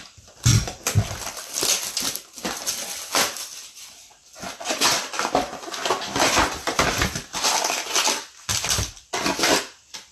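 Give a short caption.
A cardboard retail box of Select baseball card packs being opened and emptied by hand: irregular rustling and crinkling of wrapping and cardboard, with sharp taps as the foil packs and the box are handled and set down on the playmat.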